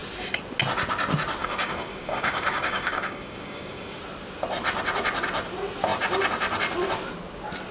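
A coin scratching the coating off a lottery scratch-off ticket in four bursts of quick back-and-forth strokes, with short pauses between them and a sharp click about a second in.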